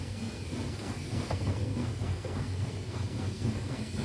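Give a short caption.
Steam tank locomotive running along the track, heard from the footplate: a steady low rumble with scattered knocks and rattles from the wheels on the rails and the running gear.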